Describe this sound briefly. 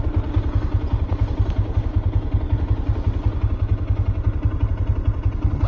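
Motorcycle engine idling with an even pulse.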